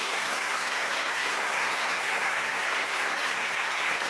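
Audience applauding, a steady sustained clapping.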